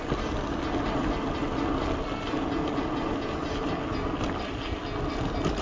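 Mountain bike rattling and clattering over a rough, stony trail, heard through a handlebar-mounted camera, with steady wind and tyre rumble.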